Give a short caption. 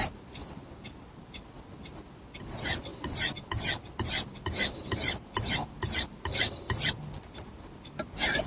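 Steel chef knife blade being stroked back and forth on a wet King 6000-grit finishing whetstone, a soft wet scraping, while the edge is polished. Long runs of continuous strokes come first.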